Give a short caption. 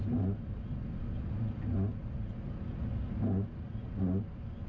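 Flight-deck rumble of a Boeing 737-800 rolling slowly on the runway after landing, with the windshield wipers sweeping the rain-wet windscreen.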